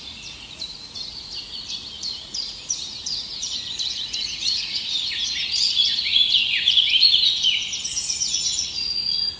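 Many small birds chirping and twittering at once, a dense chorus of quick, high overlapping chirps that swells louder in the second half.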